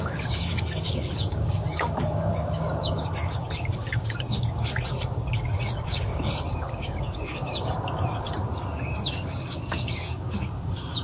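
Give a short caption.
Birds chirping: many short, high calls, scattered irregularly, over a steady low background rumble, with an occasional faint click.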